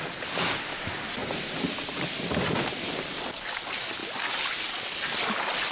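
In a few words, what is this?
machinery noise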